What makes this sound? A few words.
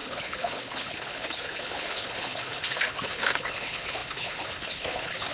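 rabbit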